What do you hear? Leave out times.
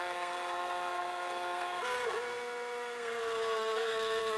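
Wood-Mizer LT10 bandsaw mill running and cutting through a maple log.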